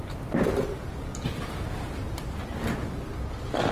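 Tableware being handled on a table: a single sharp knock about half a second in, and a short clatter near the end as a plate with a sandwich is set down.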